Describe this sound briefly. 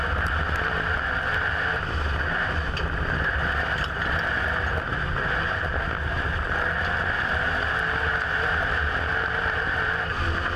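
IMCA Modified dirt-track race car's V8 engine running hard at racing speed, heard from a camera in the cockpit: a loud, steady drone with wind noise and little change in pitch.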